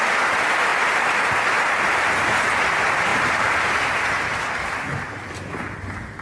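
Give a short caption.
Concert audience applauding.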